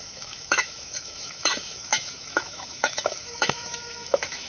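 A spoon stirring onions and chillies frying in oil in a pan. It knocks sharply against the pan every half second to a second over a faint sizzle.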